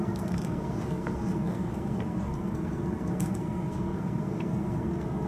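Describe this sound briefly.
Soft chewing and mouth clicks from someone eating banana, over a steady background hum.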